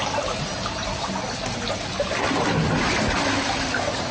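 Steady trickling water, growing louder for about a second in the middle.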